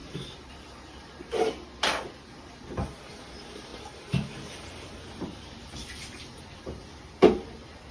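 A series of soft, irregular knocks and thuds, about eight of them, over a low steady hum; the loudest knock comes near the end.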